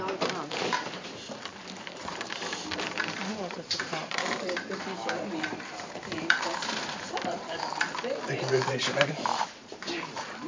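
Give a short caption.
Low chatter from several students, with the light clicking and rattling of Skittles as they are poured from small cups and spread out on paper to be counted.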